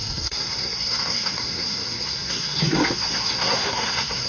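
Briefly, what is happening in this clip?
Water trickling and flowing, under a steady high-pitched insect drone.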